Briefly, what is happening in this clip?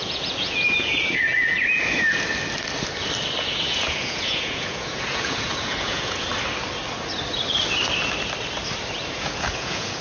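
A songbird repeating a short, descending phrase several times, over a steady outdoor hiss.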